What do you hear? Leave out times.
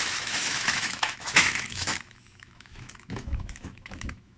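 Sealed plastic bags of LEGO pieces crinkling and rustling as they are handled, in irregular bursts with a few short pauses.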